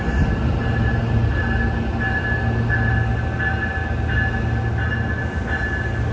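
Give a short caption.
Electric commuter train (an RTD Silverliner V multiple unit) running slowly through the station.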